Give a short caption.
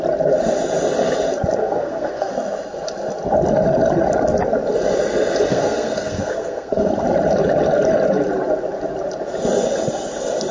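Scuba diver breathing through a regulator underwater.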